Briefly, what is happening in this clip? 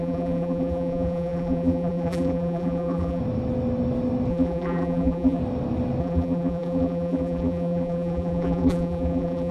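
Kone EcoDisc traction elevator car travelling down two floors: a steady hum with a constant mid-pitched tone, and a few faint ticks along the way.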